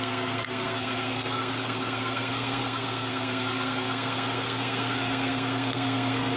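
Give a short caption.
2004 Nissan Xterra SE's V6 engine idling steadily, heard at the tailpipe.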